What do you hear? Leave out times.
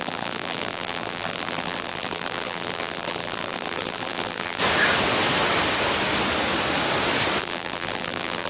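River rapids rushing over rocks: a loud, steady whitewater rush.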